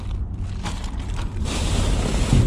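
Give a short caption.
Plastic trash bags rustling and crinkling as a gloved hand rummages through trash in a dumpster.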